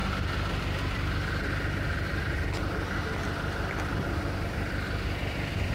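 A vehicle engine running with a steady low rumble, with a couple of faint clicks about two and a half and three and a half seconds in.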